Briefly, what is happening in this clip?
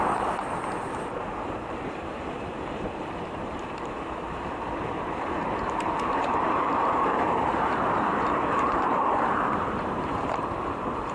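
Road traffic heard while cycling: a steady rush of road noise.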